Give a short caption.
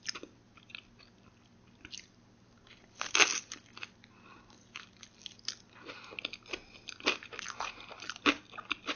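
Soft, close-miked chewing and mouth sounds of a person eating forkfuls of funnel cake with strawberries and whipped cream. Many short, quiet clicks are scattered through it.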